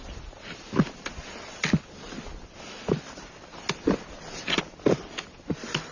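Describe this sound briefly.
A hiker's footsteps on a rocky mountain trail.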